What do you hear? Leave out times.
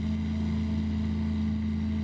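Amazone Profihopper self-propelled mower's engine running steadily, a constant hum at even pitch while the machine mows.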